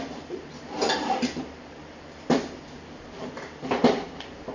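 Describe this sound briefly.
A 40-inch Murray mower deck being shifted and fitted back under a riding mower.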